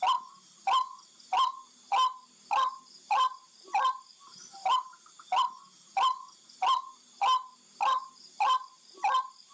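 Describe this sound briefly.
White-breasted waterhen calling.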